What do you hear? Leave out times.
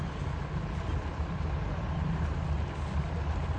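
Steady low engine rumble of a small fishing boat running while it manoeuvres alongside the quay, over a general hiss of harbour background.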